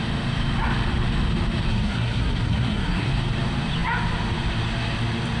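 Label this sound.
animal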